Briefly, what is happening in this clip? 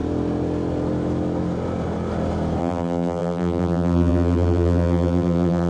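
Benelli TRK 251's single-cylinder engine running steadily while under way.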